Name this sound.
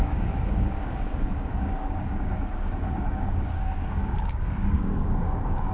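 car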